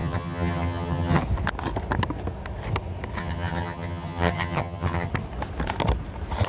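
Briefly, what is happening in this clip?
Handling noise: the microphone rubbing, scraping and knocking against a fabric bag and clothing as it is carried along an airliner aisle, with many short clicks over a low steady hum.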